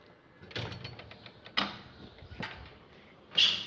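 A glass-panelled door being opened and shut: a quick run of rattling clicks from the handle and latch, then two sharp knocks, and a loud short scraping swish near the end.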